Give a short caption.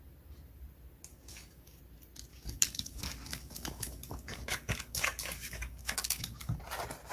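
A small dog pawing and scrabbling at the edge of a bed, its claws scratching and the fabric rustling close to the microphone.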